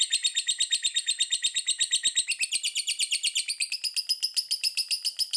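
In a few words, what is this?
lovebird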